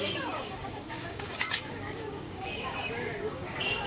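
Busy street ambience: overlapping background voices over a steady low hum, with a few sharp clicks near the start and about one and a half seconds in.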